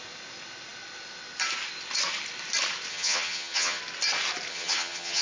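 A metal spoon tossing whole green sour fruits with salt and chili seasoning in a stainless steel mixing bowl, a scrape-and-rattle about twice a second that starts about one and a half seconds in.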